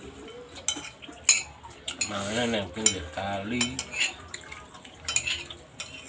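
Metal spoons clinking and scraping against a ceramic bowl and plate during a meal, in a few sharp separate clicks. A brief wavering voice sound comes about two and a half seconds in.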